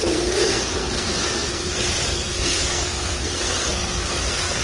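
Steady low rumble with wind-like noise on the microphone and a faint steady hum, with a brief louder sound just after the start.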